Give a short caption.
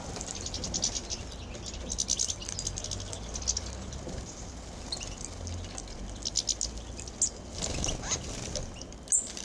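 A flock of finches at a seed feeder, European goldfinches and hawfinches, giving repeated bursts of high twittering and sharp chirping calls, with brief wing flutters as birds come and go.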